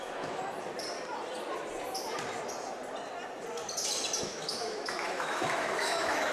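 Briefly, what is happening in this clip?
Gym crowd murmur with a few faint bounces of a basketball on the hardwood floor around a free throw.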